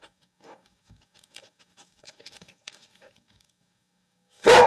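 A single loud bark from a grey pit bull-type dog, about four and a half seconds in, short and sharp. The dog barks for a treat held up in front of it.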